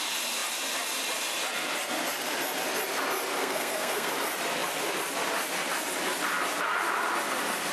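Steady workshop noise of tools at work on plywood and a steel frame: a continuous hissing rush with many small irregular ticks, holding an even level throughout.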